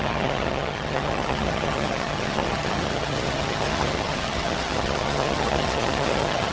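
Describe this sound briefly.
Steady rolling noise of a narrow-gauge railway coach running on the track, mixed with the rush of river rapids alongside.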